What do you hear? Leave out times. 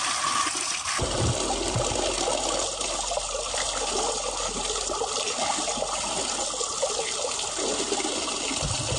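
Running water pouring from a pipe into a metal pot while hands rinse and rub greens in it, splashing.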